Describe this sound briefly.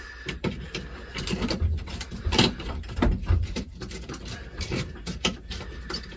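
Irregular small clicks, knocks and rustles of cables and a screwdriver being worked into the screw terminals of a solar charge controller as the wires are fastened.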